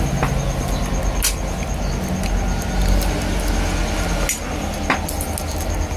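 A few scattered light clicks and taps as wire leads and a plastic motorcycle handlebar switch are handled, over a low steady hum.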